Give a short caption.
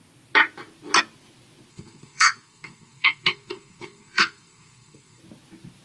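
Brass trombone valve slide being fitted back into the valve section.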